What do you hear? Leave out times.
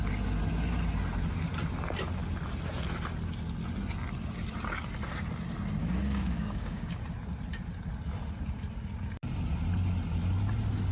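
Ford F-250 Super Duty's 6.7-litre Power Stroke V8 turbodiesel running at low revs as the truck crawls over a muddy, rocky trail, its deep rumble rising and falling a little with the throttle.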